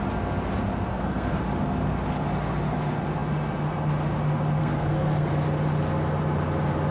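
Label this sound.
mechanical rumble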